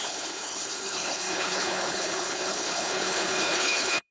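Table saw cutting a groove along a pine 2x12 board, a steady loud sawing noise that cuts off suddenly about four seconds in.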